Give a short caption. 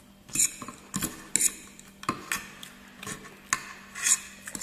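A metal spoon and fork clink and scrape against a ceramic plate, gathering up the remaining fried noodles. The sharp clinks come in bunches.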